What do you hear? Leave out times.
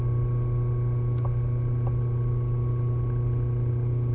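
A loud, steady low electrical hum that never changes, with a few faint clicks of a screwdriver on the sewing machine's metal plate.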